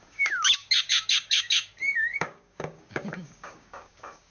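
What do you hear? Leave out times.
Javan myna (jalak kebo) calling: loud gliding whistles, squawky notes and a falling run of short whistles.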